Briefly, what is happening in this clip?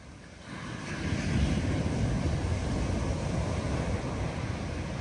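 A big ocean wave breaking.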